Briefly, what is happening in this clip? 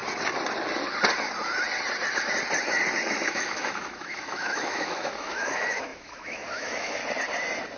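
ECX Torment RC short-course truck's 4000kv brushless motor whining, its pitch rising again and again as the throttle is pushed and falling as it lets off, over a steady hiss.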